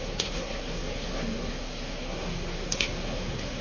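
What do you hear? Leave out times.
Close-miked chewing of soft, sticky steamed rice cakes (kutsinta and puto), with wet mouth clicks and smacks scattered throughout.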